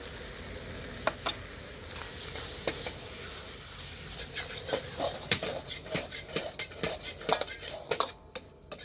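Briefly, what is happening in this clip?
Metal wok ladle scraping and knocking against a steel wok as squid and onions are stir-fried, over a steady sizzle. The ladle strikes come in bursts of rapid clatter, with stretches of plain frying between them.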